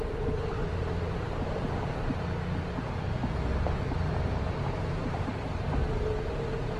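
BMW G 310 GS single-cylinder motorcycle running steadily at road speed, its engine drone under constant road and wind noise.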